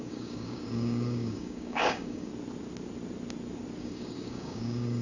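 A man snoring in his sleep: two low, droning snores about four seconds apart, each lasting under a second. A single short, sharp click falls between them and is the loudest sound.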